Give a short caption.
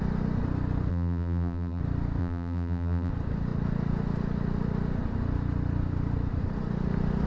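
Voge 300 Rally motorcycle's single-cylinder engine running while riding, its pitch repeatedly climbing and dropping with throttle and gear changes.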